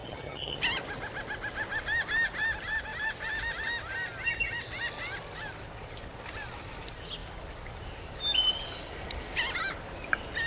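A bird calling in a fast run of short, repeated, arching notes, several a second, for about five seconds. A few scattered calls follow near the end, over a low steady rumble.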